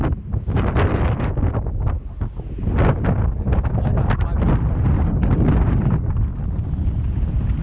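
Strong gusting wind buffeting the camera's microphone: a loud, uneven low rumble that surges with each gust.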